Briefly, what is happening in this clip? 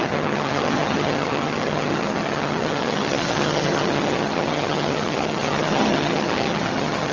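Continuous rushing water: a steady hiss that swells and eases irregularly, with a few brief sharper splashes.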